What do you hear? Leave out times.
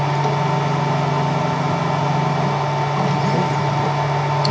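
Steady whirring machine hum with a faint high whine: a 3D printer and its fans running while the 3018 CNC's Z axis slowly lowers the spindle toward the touch probe during a probing cycle.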